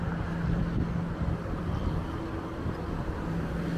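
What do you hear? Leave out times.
Road traffic at a city intersection: cars driving past with a low steady hum under the tyre and engine noise.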